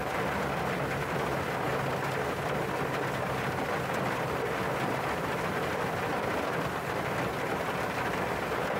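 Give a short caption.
Steady rain falling on a car's windscreen, heard from inside the car: an even hiss dotted with the ticks of single drops.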